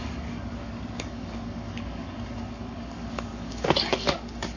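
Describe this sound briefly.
Clear plastic parts-organizer case being handled: a few faint clicks.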